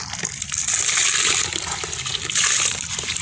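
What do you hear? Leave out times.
Water and rice being poured from a metal pot into a large pot of hot water over a wood fire.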